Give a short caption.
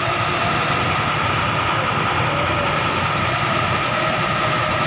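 Concrete mixer truck running steadily while it discharges concrete down its chute, its engine rumbling under a steady high whining tone.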